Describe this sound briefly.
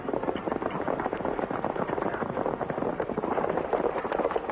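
Several horses galloping together, a dense, unbroken clatter of hoofbeats.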